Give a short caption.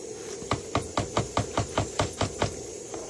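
A knife chopping sausage on a cutting board.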